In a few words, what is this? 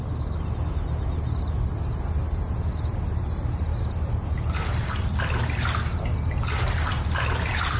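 water splashing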